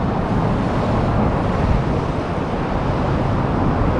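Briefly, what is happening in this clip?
Road traffic.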